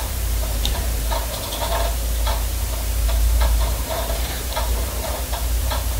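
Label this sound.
ticking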